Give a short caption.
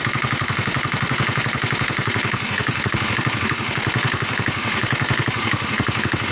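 Jintian 165F single-cylinder, air-cooled 199cc diesel engine on a mini bike, just started by hand crank. It runs with a rapid, even diesel knock.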